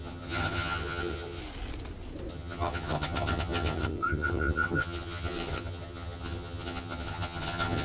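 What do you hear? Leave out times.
A flock of domestic pigeons cooing steadily while feeding.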